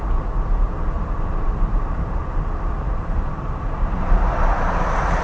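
Steady road and engine noise inside a car cabin at highway speed, a low rumble with tyre hiss. About four seconds in, a rushing noise swells as the car passes close alongside a large box truck.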